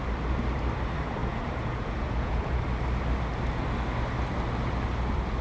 杉福村, Hsiao Liouciou Island - Waves and tides
Sound of the waves, Waves and tides
Zoom H2n MS +XY
Pingtung County, Taiwan, 1 November 2014